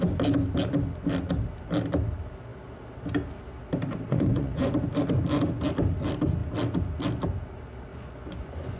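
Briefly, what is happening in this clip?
Hand tool tightening the screws on a plastic intake airbox lid: three runs of rapid clicking and rubbing, with short pauses between them.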